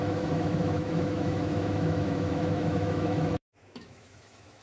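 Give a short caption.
Red chilli and garlic masala sizzling in a pot as it is stirred, over a steady hum.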